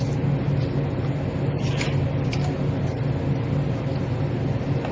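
Steady low background hum throughout, with a few short light clicks about two seconds in.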